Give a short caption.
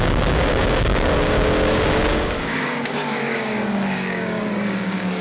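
Formula Le Mans prototype's V8 at racing speed, first heard from inside the cockpit as a loud, dense engine and wind noise.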